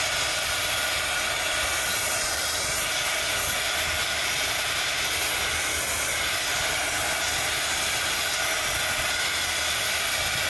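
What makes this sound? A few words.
heat gun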